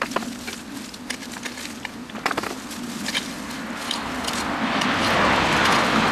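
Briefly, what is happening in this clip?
Hands and a small hand hoe working through dry, crumbly soil to dig out potatoes: faint scattered crackles, scrapes and small clicks, at irregular intervals, as earth and clods are raked and broken up.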